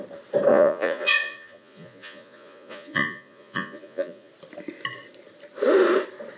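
Metal forks clicking and scraping on plates as children eat. Short throaty vocal noises from the children, like a cough or burp, come about half a second in and again about five and a half seconds in.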